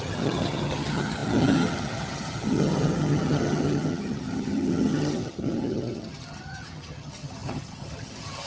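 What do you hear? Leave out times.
Cars driving through a flooded ford: water rushing and splashing off the wheels and body over the low running of the engines.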